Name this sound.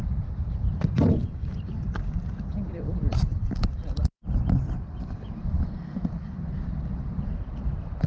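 football kicks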